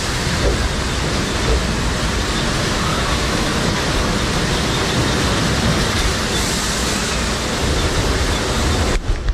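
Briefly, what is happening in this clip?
Reverchon log flume boat floating along the water channel with rushing, splashing water.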